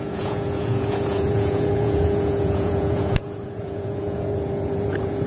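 Steady background hum, with one sharp click about three seconds in, while a soft frog lure is cast from a Shimano Calcutta Conquest BFS baitcasting reel.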